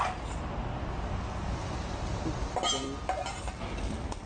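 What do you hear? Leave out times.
Metal spatulas chopping and scraping fried rice on a large stone griddle plate.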